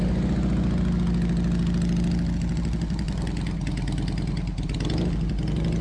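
Harley-Davidson V-twin motorcycle engines idling loud and steady, with the quick, uneven firing pulse of a big-twin.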